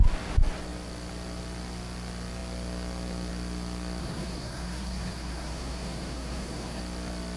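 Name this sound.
mains hum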